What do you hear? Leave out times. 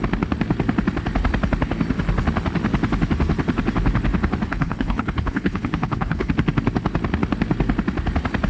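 Helicopter rotor sound: a loud, steady, rapid and even chopping over a low rumble.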